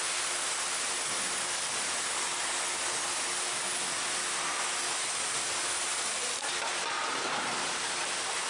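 Steady workshop background hiss, with a few sharp clicks and knocks about six and a half to seven and a half seconds in.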